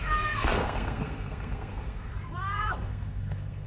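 Mountain bike landing a jump from a wooden kicker ramp: a short falling squeal, then a single thump a little over half a second in as it touches down. About two and a half seconds in, a person lets out a short whoop that rises and falls in pitch.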